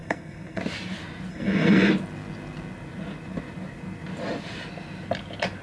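Motorized display turntable running with a faint, steady low hum as it spins a platform of small toy cars. A few light clicks come through, with a brief louder burst of noise about two seconds in.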